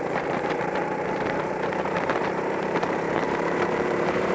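Go-kart engine running steadily under power, heard from the driver's seat, with scattered short clicks over it.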